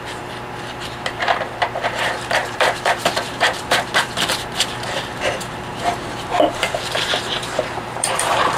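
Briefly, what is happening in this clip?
Light clicks and taps of small metal parts being handled and fitted at a moped's rear wheel hub and sprocket.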